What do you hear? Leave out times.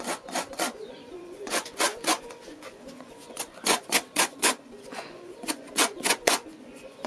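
Lemon rind scraped on a flat stainless-steel grater, zesting.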